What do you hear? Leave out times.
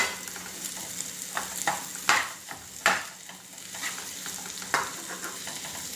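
Chopped onions, crushed garlic and ginger sizzling in hot oil in a frying pan, sautéing toward brown.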